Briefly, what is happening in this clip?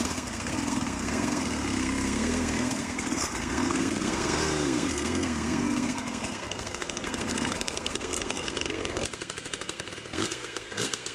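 Dirt bike engine ridden hard, revving up and down in repeated surges.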